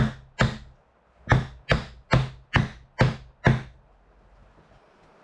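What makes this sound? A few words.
wood knocking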